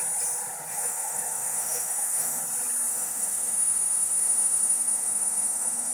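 A CNC router's spindle runs at a steady high whine while its small end mill cuts into wood, with a continuous rough cutting noise under the whine.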